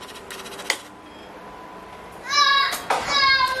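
A young child's voice, very high-pitched, calling out in a few short squealing phrases starting about two and a half seconds in, after a quieter stretch with a single click about a second in.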